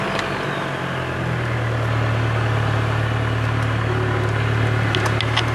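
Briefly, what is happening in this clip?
Opel Vectra B turbodiesel engine heard from inside the car while driving, running steadily at low revs.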